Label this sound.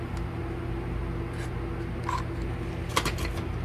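craft handling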